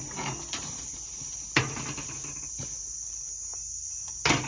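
Steady high-pitched shrilling of insects, typical of crickets. Sharp clicks stand out about two seconds in and again near the end.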